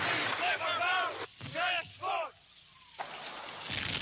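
Several men's voices calling out loudly over one another in quick rising-and-falling cries, which cut off about two and a half seconds in. A brief hush follows, then a low background rumble.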